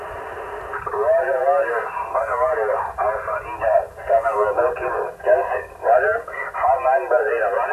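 A distant amateur station's voice answering over a transceiver's loudspeaker on the 10-meter band, thin and telephone-like over a steady hiss of band noise.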